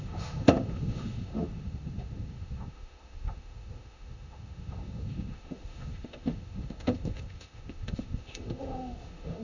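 Wind rumbling on the microphone in an open fishing boat, with sharp knocks and clicks from handling gear on the boat, the loudest about half a second in and a few more around six and a half seconds in.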